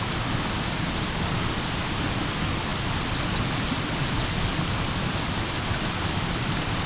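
Insects calling in a steady, unbroken high-pitched drone, over a low background rumble.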